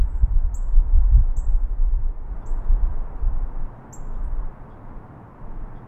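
A small bird giving short, very high chirps, about seven of them at uneven intervals, each sweeping quickly downward, over a steady low rumble.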